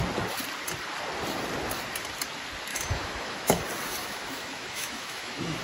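A few faint knocks and rustles from a folding camp chair being handled and set down on dry leaf litter, the sharpest knock just past halfway, over a faint steady background hiss.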